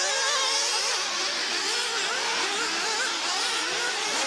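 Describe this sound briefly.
Several 1/8-scale nitro RC buggy engines revving up and down around the track, many overlapping high-pitched whines rising and falling as the cars accelerate out of corners and lift off for the turns.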